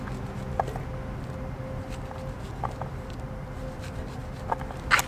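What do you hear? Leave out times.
A few small clicks and taps of hands handling food and cookware.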